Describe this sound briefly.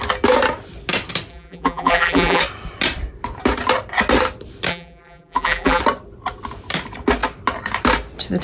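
Australian coins being picked up and handled on a desk mat, with irregular metallic clinks and taps through the whole stretch, some ringing briefly.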